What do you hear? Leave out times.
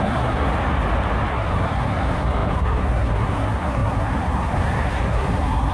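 Steady road traffic on a city street, cars passing with a low rumble.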